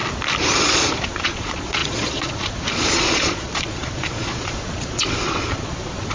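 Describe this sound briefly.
A person chewing and crunching food close to the microphone.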